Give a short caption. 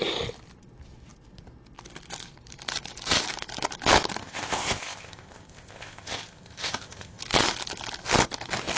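Trading-card pack wrappers being torn open and crinkled by hand, with cards flicked through between packs: a run of irregular crinkles and rustles.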